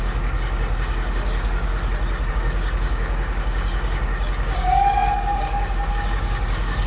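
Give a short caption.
Passenger train's coaches moving slowly along the platform with a steady low rumble.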